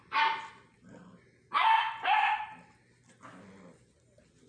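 8-week-old basset hound puppies barking in play: one short high bark, then two louder barks close together about a second and a half later, followed by fainter noises.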